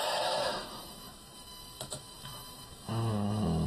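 A man's breathy exhale like a sigh at the start, a faint click about two seconds in, and a steady hummed "mmm" in the last second.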